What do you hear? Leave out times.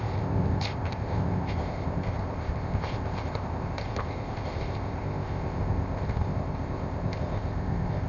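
Steady wind buffeting the microphone over water sloshing against a kayak hull, with a few faint sharp clicks scattered through.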